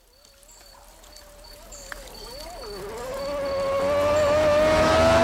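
A recording of a car engine fading in from silence as the intro to a lofi track: one pitched engine note that wavers up and down at first, then holds steadier and rises slowly in pitch as it grows louder.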